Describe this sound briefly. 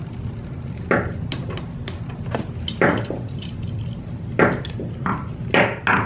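Nylon zip ties being handled and pulled tight around a quadcopter frame, with scattered sharp clicks and light knocks from the ties' ratchets and the plastic and metal parts.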